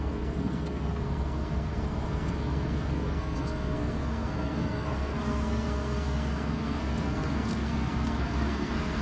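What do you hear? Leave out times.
Diesel engine of a compact construction machine running steadily.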